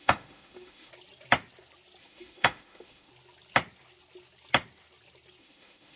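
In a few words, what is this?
hammering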